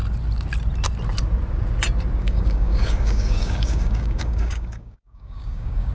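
Wind rumbling on the microphone, with scattered sharp clicks and crackles over it. The sound cuts out briefly a little over four and a half seconds in, then the rumble returns.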